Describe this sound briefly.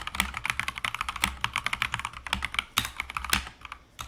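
Continuous fast typing on a stock, factory-lubed Akko 3098B mechanical keyboard with Akko CS Jelly White switches and ASA-profile PBT keycaps.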